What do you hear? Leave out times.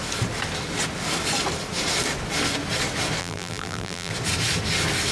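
A rag rubbing along a car's metal exhaust pipe in a run of irregular wiping strokes.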